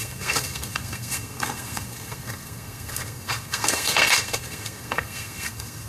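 Paper banknotes rustling as they are handled and slid into a paper cash envelope, with a louder crinkle about four seconds in.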